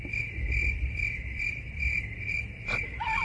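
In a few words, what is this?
dog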